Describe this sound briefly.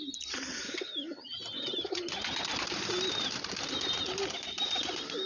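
A flock of lotan pigeons cooing.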